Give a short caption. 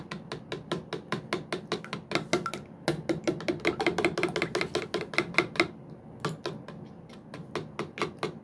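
Metal spoon beating raw eggs in a plastic bowl.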